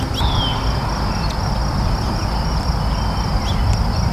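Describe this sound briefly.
Summer field ambience: an insect trills steadily and high, a few birds give quick falling chirps, and a low rumble runs underneath.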